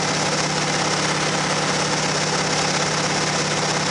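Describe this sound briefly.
Noorduyn Norseman's single radial engine running steadily during takeoff and climb, a constant drone with a steady hiss over it.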